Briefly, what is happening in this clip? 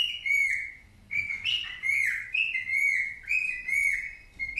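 Young grey cockatiel singing.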